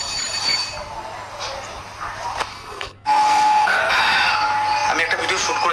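A person's voice, then after a brief break about halfway through, a loud steady single high tone that holds under continuing talk.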